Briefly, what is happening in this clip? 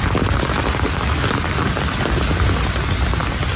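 Steady rain falling, a dense patter of many small drops over a constant hiss.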